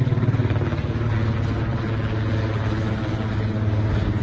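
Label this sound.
helicopter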